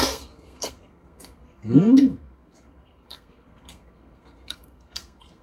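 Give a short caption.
A person slurps thick udon noodles wrapped in seasoned laver.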